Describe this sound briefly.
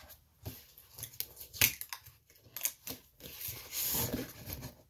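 Cardboard packaging being opened by hand: irregular scraping, tearing and rustling of the box and its sleeve.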